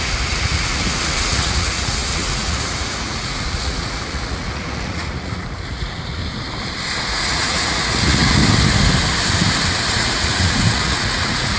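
Sea surf breaking and washing onto a sandy beach, with wind buffeting the phone microphone in low rumbles. The surf swells loudest a little past the middle.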